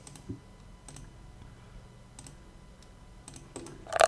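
Computer mouse clicking: a few faint, sharp clicks spaced out over several seconds, then a short, louder burst of sound near the end.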